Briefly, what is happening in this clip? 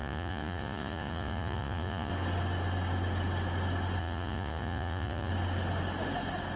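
Class 180 diesel multiple unit standing at a platform with its Cummins diesel engines idling.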